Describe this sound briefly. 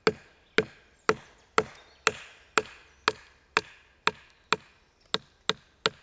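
A branch being sawn through with rapid back-and-forth strokes.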